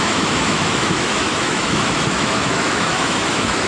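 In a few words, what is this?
floodwater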